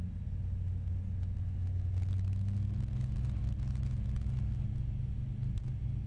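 Rotax 912iS fuel-injected flat-four aircraft engine and propeller running at low taxi power, a steady low drone.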